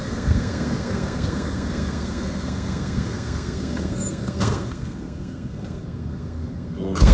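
Small portable electric fan running steadily, a whir of moving air with a faint low hum, easing off in the second half. A single knock about four and a half seconds in.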